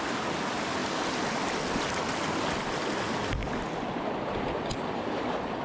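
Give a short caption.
Steady rush of a fast-flowing river running high.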